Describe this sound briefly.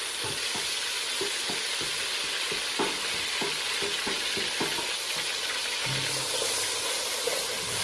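Chopped onions, tomatoes and fresh peppers hitting hot oil and frying.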